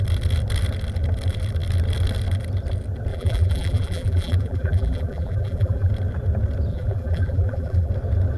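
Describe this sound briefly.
Steady low rumble of wind and road noise on the microphone of a camera moving along a road, with a few faint clicks and rattles.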